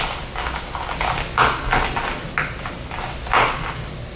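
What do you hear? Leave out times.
Scattered small, sharp clicks and taps of a screwdriver working on the metal bottom cover of a Dell XPS laptop as it is being removed. They come irregularly, about nine in all, with three louder ones.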